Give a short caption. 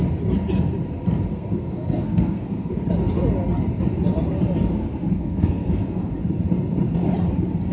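Jet airliner cabin noise during the approach to landing, heard from inside the cabin: a steady rumble of airflow and engines, with a faint whine that sinks slightly in pitch.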